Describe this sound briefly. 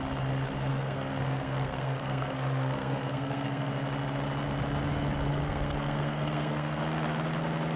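A 450-size quadcopter's four MultiStar 2212 920kv brushless motors spinning 10x4.5 propellers in flight.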